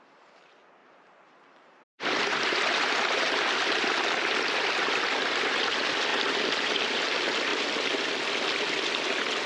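Small forest stream splashing over rocks in a little waterfall: a loud, steady rushing of water that starts suddenly about one and a half seconds in, after a faint steady hiss.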